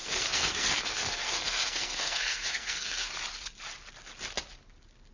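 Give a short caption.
Paper being crunched up, a dense crackle of many small crinkles in two long spells.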